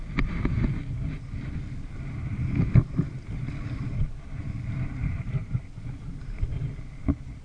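Kayak being paddled: paddle blades dipping and splashing in the water, with the paddle knocking sharply against the kayak three times, loudest about two and a half seconds in, over a steady low rumble.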